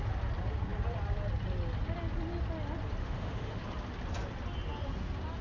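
Road traffic with a steady low rumble, and faint voices of people around. There is a single short tick about halfway through.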